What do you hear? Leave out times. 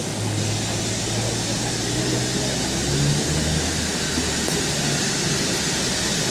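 Steady low mechanical hum under a constant hiss, with no clear beat or rhythm.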